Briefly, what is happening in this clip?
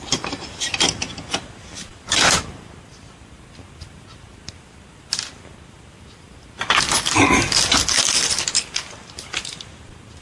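Small plastic and metal model-kit parts clicking and clattering as they are picked up and set down.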